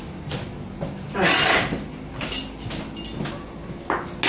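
Cutlery and dishes clinking and clattering: a few light clinks, with two louder clatters, one about one and a half seconds in and another near the end.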